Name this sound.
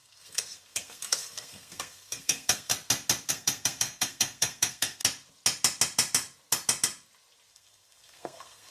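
frying pot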